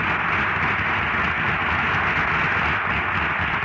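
Studio audience applauding steadily for the returning guest star, a dense, even clatter of clapping on an old radio broadcast recording.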